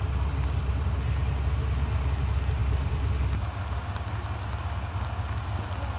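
Diesel railcar's engine idling at the platform, a steady low drone that drops a little about three and a half seconds in.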